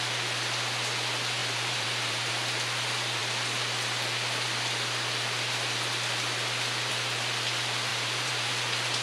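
Steady rain falling on the porch roof, an even hiss at a constant level, with a steady low hum underneath.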